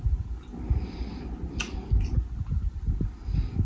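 Person drinking water from a plastic bottle, picked up close by a clip-on mic: a run of soft, low swallowing gulps, with two sharp clicks a little under two seconds in.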